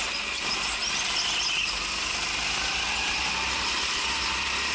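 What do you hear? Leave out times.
Rental go-kart's small engine running hard under the onboard camera, its pitch rising and falling as the kart accelerates and slows through the laps, with two brief dips.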